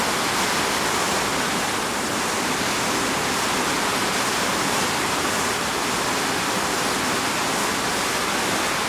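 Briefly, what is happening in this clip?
Bow wave of a large ship rushing and splashing steadily as the hull cuts through the sea.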